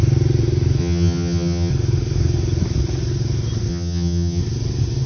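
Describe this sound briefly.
Low, steady engine rumble of a motor vehicle nearby, slowly fading, with a few faint clicks.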